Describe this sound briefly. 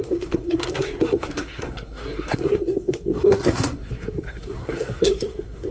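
Computer parts being handled: a motherboard set into and lifted out of a metal PC case, with scattered light clicks, taps and knocks.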